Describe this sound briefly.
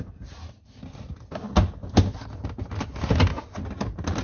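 A plastic interior trim panel in a Saab being pushed and snapped into place over its metal bracket: a string of irregular plastic clicks and knocks with some rubbing.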